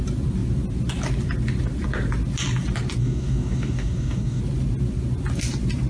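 Blue disposable exam gloves crackling and snapping as they are pulled onto the hands: a scatter of short clicks, thickest from about a second and a half to three seconds in and again near the end, over a steady low room hum.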